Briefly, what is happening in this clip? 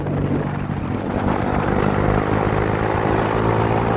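Suzuki GSX-S150's single-cylinder four-stroke engine running at road speed, its pitch rising and falling repeatedly with a few brief dips.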